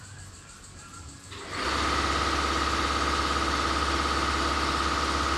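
A motor starts suddenly about one and a half seconds in and runs steadily, with a low hum and a high whine over it.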